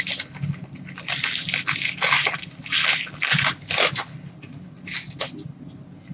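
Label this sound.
card pack wrapper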